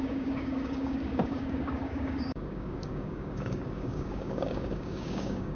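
Fresh blueberries and raspberries tipped from a plastic tub into a cooking pot, falling in with a soft patter and a few light taps. A steady low hum runs underneath, and the background changes abruptly about two and a half seconds in.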